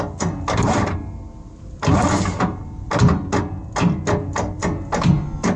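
Irregular metallic clicking and tapping, about three or four sharp clicks a second, each with a short ring, and a longer rasping scrape about one and a half seconds in: hand work on the exposed valvetrain of an old engine.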